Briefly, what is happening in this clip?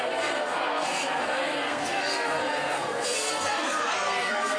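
Many voices talking at once: loud, overlapping party chatter in a room.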